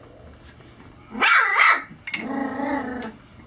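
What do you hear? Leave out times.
Golden retriever puppies playing and vocalising.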